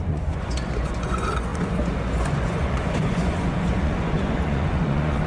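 Bus engine running, a steady low rumble with a faint hum heard from inside the coach, with a brief knock about three seconds in.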